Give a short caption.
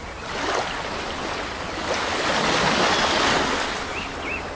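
Sea waves washing onto a shore, a rushing hiss that swells and falls back in about four surges.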